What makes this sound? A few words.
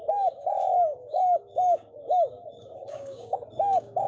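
dove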